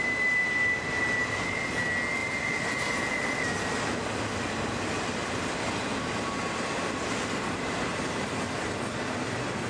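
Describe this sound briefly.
Double-stack container freight train rolling past on a curve, with a steady rumble of wheels on rail and long, steady squeals from wheel flanges grinding on the curving track.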